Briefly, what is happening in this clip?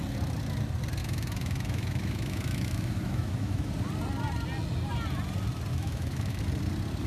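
Several ATV engines running as four-wheelers drive through a mud pit: a steady low engine drone throughout.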